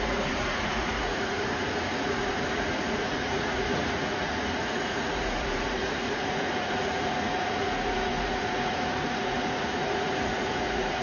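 Vacuum cleaner running steadily with a constant whine; near the end it is switched off and the motor's pitch falls as it spins down.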